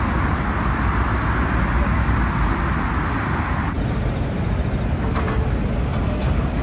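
City street ambience: a steady wash of road traffic noise, which shifts to a lower, thinner hum about three and a half seconds in.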